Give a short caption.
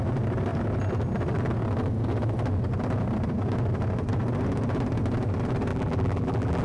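Motorcycle engines running very loud.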